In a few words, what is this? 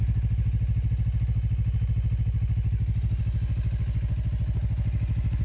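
motorcycle engine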